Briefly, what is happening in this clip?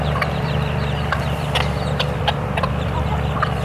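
Bantam chickens softly clucking as they feed, with scattered light clicks of pecking over a steady low hum.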